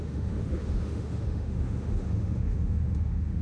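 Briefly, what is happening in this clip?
Dodge Hellcat's supercharged 6.2-litre V8 running steadily at low speed, heard from inside the cabin as a deep drone, under a steady hiss of rain and road noise.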